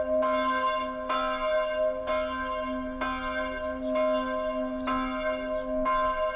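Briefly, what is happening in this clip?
Church bells ringing continuously, struck in a rapid, even succession, each strike's ringing running on into the next so that a steady hum lies under the strokes.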